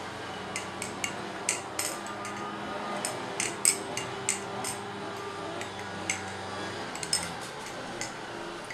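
Lovins Customs Strix balisong being flipped by hand: a string of light, irregular metal clicks as the handles swing around and knock against the blade and each other.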